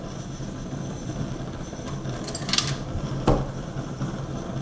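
Primus 71 white gas stove burning with a steady low hum while it is still preheating and not yet burning properly. About three seconds in there is a single sharp metal clink as the printed metal pot support is set on the tin-can windscreen, with a short hiss-like noise shortly before it and another near the end.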